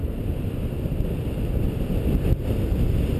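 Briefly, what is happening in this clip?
Steady low rumble of wind rushing over the microphone in gliding flight.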